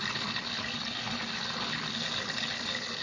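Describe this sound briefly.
Water running steadily from a bathroom sink faucet into the basin and over a hand held in the stream.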